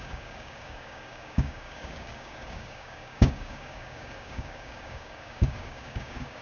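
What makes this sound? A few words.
tool on glass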